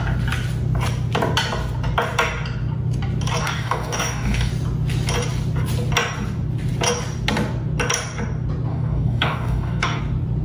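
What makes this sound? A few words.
hand tool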